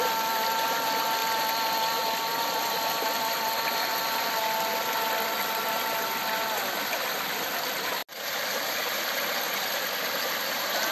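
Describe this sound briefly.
Mountain stream water running over rocks in a steady rush.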